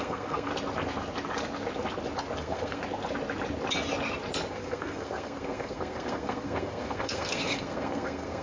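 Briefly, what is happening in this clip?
Spatula knocking and scraping against a plate and a metal karahi as pieces of fried hilsa are lifted off the plate and eased into a simmering curry. Scattered clinks come throughout.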